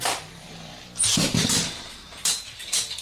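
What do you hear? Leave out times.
Beyblade Burst spinning tops launched one after another into a plastic stadium: sharp clicks and clacks of launches and of tops landing and striking.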